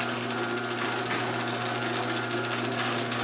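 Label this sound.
garage door opener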